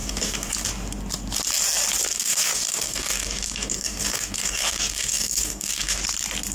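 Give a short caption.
Thin plastic wrapper of a soap multipack crinkling and tearing under the fingers as the bars are unpacked, with many small crackles throughout.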